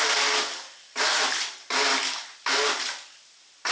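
Small electric RC boat motor and propeller revving in short throttle blips, each starting sharply and winding down. After four blips it is held on steadily near the end.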